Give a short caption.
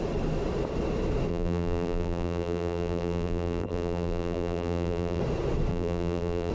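Steady road and engine noise of a car cruising on an elevated expressway, heard from inside the cabin as a continuous low rumble of tyres and engine, with a faint steady high whine over it.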